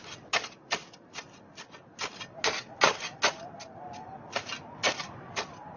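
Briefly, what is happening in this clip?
Spades digging into heavy soil in the excavation.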